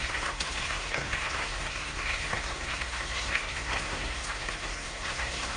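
Bacon-wrapped biscuits deep-frying in hot oil: a steady sizzle full of small crackles and pops.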